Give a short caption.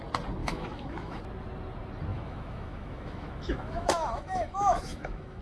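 Players' voices calling out across a baseball field in short shouts, with several sharp clicks and knocks scattered through and a steady low rumble underneath.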